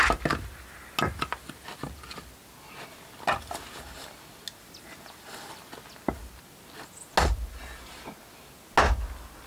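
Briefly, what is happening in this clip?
Hand-forged axe chopping and splitting small logs into kindling on a wooden chopping block: about twenty sharp wooden chops, some in quick runs of two or three, with short pauses between.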